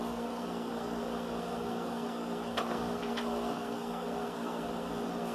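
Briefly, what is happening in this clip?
Steady electrical mains hum with several even pitched tones over a faint hiss, broken by a few faint clicks.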